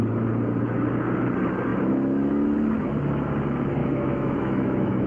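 BMW R1200GS boxer-twin engine running as the bike rides slowly through traffic, with a brief rise in revs about two seconds in that falls back a second later.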